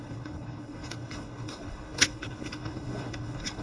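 Utility knife blade scraping and cutting the plastic jacket of a coaxial cable: a run of soft scrapes and small clicks, with one sharper click a little past halfway.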